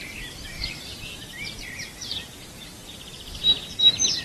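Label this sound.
bird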